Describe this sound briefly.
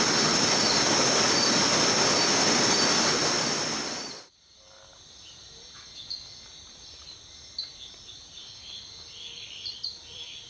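Insect chorus, crickets among them, shrill and steady.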